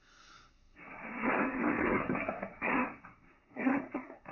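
Rummaging through a closet: objects clattering, knocking and rustling as they are shoved about, in uneven muffled bursts starting about a second in.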